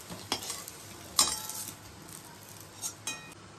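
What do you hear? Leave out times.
A metal utensil scraping and clinking against a metal kadai while fried eggplant pieces are lifted out of hot oil, with a faint sizzle of the oil underneath. There are a handful of sharp clinks.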